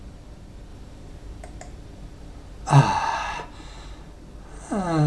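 A man's voice in two breathy, voiced sighs, about two and a half and four and a half seconds in, each falling in pitch. A couple of faint mouse clicks come before them.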